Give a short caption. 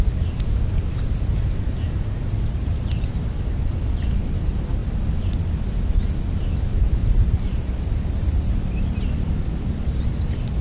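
Waterside ambience: many short, high bird chirps scattered over a steady low rumble, with a thin, steady high-pitched whine.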